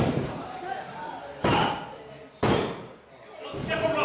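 Two sharp hand slaps on the canvas of a wrestling ring, about a second apart: a referee counting a pinfall. Voices are heard around them.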